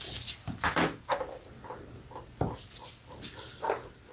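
A scatter of faint, light clicks and taps from small tools and product containers being handled on a nail work table, the loudest about a second in.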